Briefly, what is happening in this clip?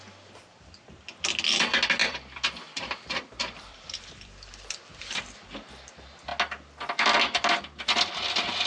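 Metal mounting bolts and bracket arms of a blower motor being handled and threaded by hand: scattered metallic clinks and rattles.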